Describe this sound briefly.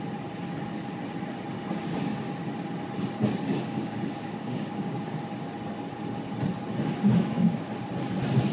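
Electric commuter train running on the tracks, heard from inside the carriage.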